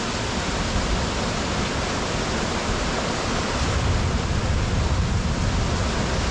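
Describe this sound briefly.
Heavy rain pouring down in a steady hiss, broken by several brief low rumbles.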